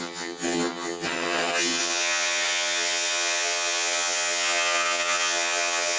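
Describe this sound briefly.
A spokeshave shaving a sheoak hammer-handle blank held in a vise, in quick repeated scraping strokes.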